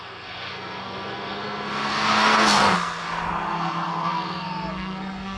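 A car passing at speed down the track: its engine and tyre noise build up, peak sharply just under two and a half seconds in as it goes by, and the engine note drops in pitch as it moves away.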